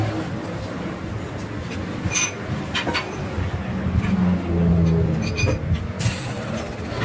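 Metal clinks and taps as an exhaust header pipe is handled and the TIG torch is brought to the joint, with a short hiss about six seconds in. A low droning hum runs underneath.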